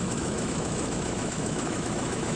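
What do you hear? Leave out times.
Tractor engine running at an even speed as the tractor drives along.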